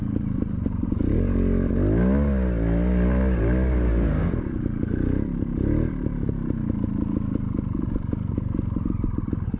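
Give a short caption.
GasGas TXT 250 trials bike's two-stroke single-cylinder engine running at low revs, with repeated throttle blips that rise and fall in pitch several times. The bike is new and still being run in.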